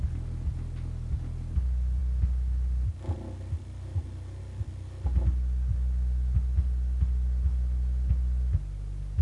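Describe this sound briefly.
Bare 1990s car speaker drivers from a 1993 Citroën Xantia playing a bass test.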